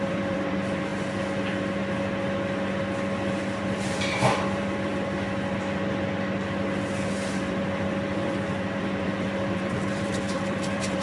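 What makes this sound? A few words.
stirring spoon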